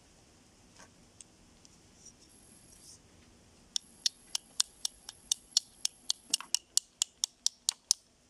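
A quick, even run of sharp light clicks, about four a second, starting about three and a half seconds in and stopping shortly before the end; a faint click or two comes earlier.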